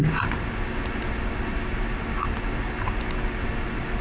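A brief, falling vocal sound, a short murmur, right at the start, then a few faint, scattered clicks at the computer.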